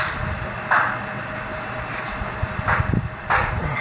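A man breathing hard through a tissue held to his mouth, with a few short, sharp puffs of breath a second or two apart, from the burn of a raw Carolina Reaper chilli.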